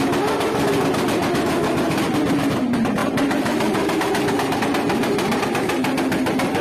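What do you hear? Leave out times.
Sport motorcycle engines revved hard and held high, a loud rapid rasp whose pitch sags and climbs again a few times.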